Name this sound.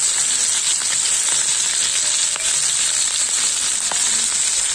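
frying food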